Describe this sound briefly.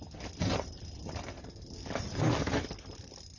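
Spinning reel on an ice rod being cranked, its gears giving a fast run of fine clicks as a fish is reeled up. A few sharp knocks come in between.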